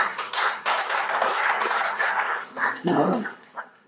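Audience applause, a dense clatter of many hands that dies away just before the end, with a brief low-pitched sound about three seconds in.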